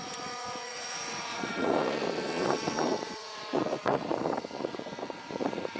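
Radio-controlled model aircraft's motor and propeller droning steadily in flight, its pitch drifting slightly. From about one and a half seconds in, loud, irregular rough rushing bursts come and go over it.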